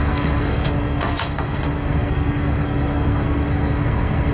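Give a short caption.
A steady low hum with a constant tone, like a running motor.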